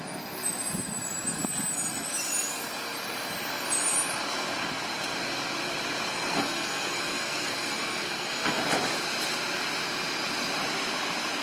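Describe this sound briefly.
Automated side-loader garbage truck's diesel engine running as the truck drives up and pulls in to a curbside cart.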